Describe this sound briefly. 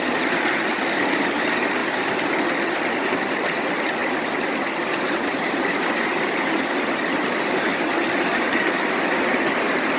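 A 7½-inch-gauge ride-on miniature train running along its track: the steady running noise of the cars' wheels on the rails.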